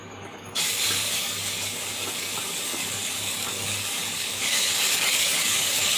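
Ground peanut, garlic and chilli paste hitting hot oil in an aluminium kadai and sizzling: a sudden loud hiss starts about half a second in and grows louder about four seconds in as the paste is stirred with a wooden spatula.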